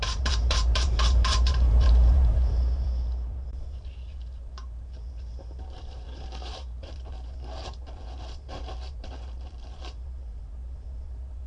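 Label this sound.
scrubbing brush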